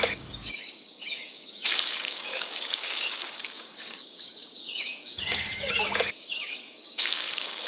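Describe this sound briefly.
Water poured from a small ladle splashing into a plastic toy pond, in about four short pours.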